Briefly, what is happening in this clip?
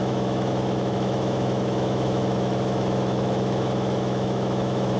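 Cabin drone of the Cirrus SR22's six-cylinder piston engine and propeller in cruise flight, a steady, loud hum.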